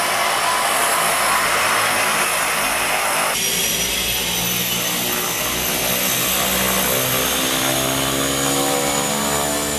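Cessna 208 Grand Caravan's single turboprop engine running as the aircraft taxis: a steady high turbine whine over dense propeller noise. From about three and a half seconds in, the propeller hum rises slowly in pitch as the plane comes closer.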